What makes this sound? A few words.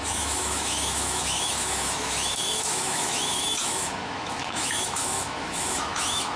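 servo motor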